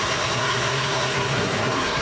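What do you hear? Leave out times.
Jet JWL-1236 wood lathe running under power.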